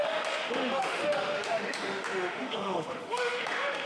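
Several voices calling out in an echoing sports hall, with sharp knocks about three times a second, typical of a basketball being dribbled up the court.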